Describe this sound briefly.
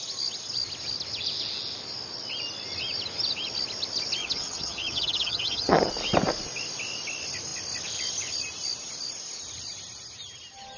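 Crickets chirping.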